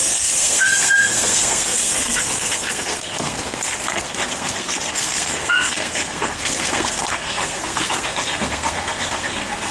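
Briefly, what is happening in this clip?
Belgian Malinois in high ball drive jumping and scrabbling after a ball on a rope: scuffling paws and clicks, panting, and a few short high whines.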